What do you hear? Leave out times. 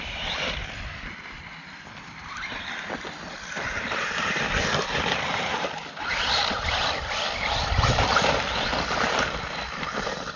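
Traxxas Slash 4x4 RC truck's brushless electric motor (Hobbywing 3660, 3200KV) whining in repeated bursts of throttle, its pitch rising and falling with each burst, over low rumble from the drivetrain and tyres.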